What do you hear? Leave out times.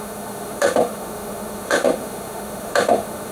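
3D printer running on TMC2208 stepper drivers.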